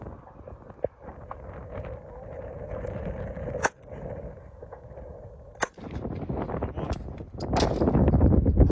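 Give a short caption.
Shotgun shots at clay targets, fired in two pairs.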